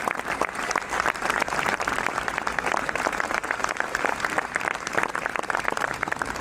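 Crowd applauding: many hands clapping in a dense, unbroken patter at the close of a speech.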